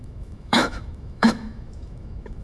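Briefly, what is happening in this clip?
A woman coughing.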